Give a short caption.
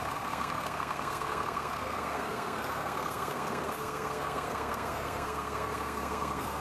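A Cummins 5.9-litre inline-six diesel engine in a Ford F800 truck idling steadily.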